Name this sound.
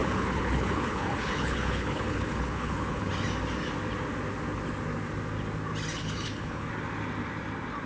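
toucan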